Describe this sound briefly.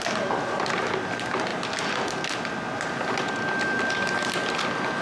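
A rubber spatula scraping gnocchi dough out of a plastic food-processor bowl and into a cloth pastry bag: a run of small scrapes, clicks and taps against the bowl.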